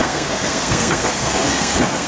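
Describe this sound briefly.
Power punch press running continuously, stamping parts from steel strip: a loud, steady clatter of rapid strokes with a hiss over it.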